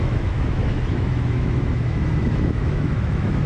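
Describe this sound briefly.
Suzuki GSX-R150's single-cylinder engine running under way in motorbike traffic, under heavy low wind rumble on the microphone, with surrounding traffic noise and a few short high beeps now and then.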